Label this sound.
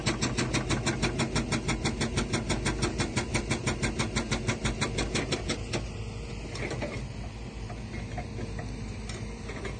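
hydraulic breaker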